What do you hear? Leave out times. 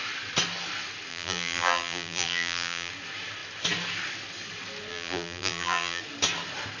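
Marinated chicken sizzling in a metal kadai as a spatula stirs and scrapes it through the fried onions.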